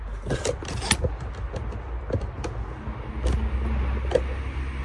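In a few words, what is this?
rumble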